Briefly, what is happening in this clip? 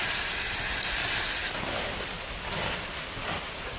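Dry uncooked rice grains being scooped and poured from a woven bamboo tray into a woven bamboo basket, a steady rustling hiss of sliding grains.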